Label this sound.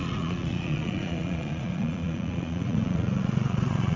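engine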